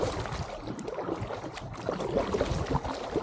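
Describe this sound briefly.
Double-bladed paddle dipping and splashing into the water on alternating sides as a kayak is paddled along, with water washing past the hull. Wind rumbles on the microphone throughout.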